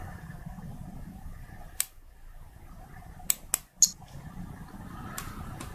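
Computer mouse clicks, about seven short sharp clicks spaced irregularly, three of them in quick succession around the middle, over a steady low hum of room noise.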